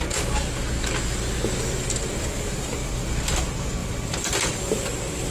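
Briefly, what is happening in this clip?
Fuji Xerox DocuCentre S2110 photocopier running a copy job as its automatic document feeder draws the originals through: a steady low motor hum with several sharp clicks at irregular intervals.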